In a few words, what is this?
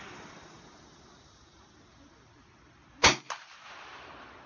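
rifle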